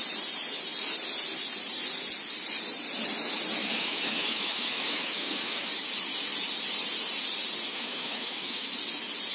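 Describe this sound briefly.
High-pressure water jet from a pressure-washer lance hissing steadily as it sprays the metal of a JCB 3DX backhoe loader.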